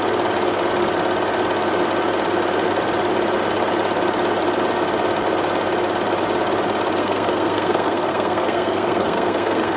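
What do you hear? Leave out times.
A small motor running steadily, with a constant hum made of several even tones.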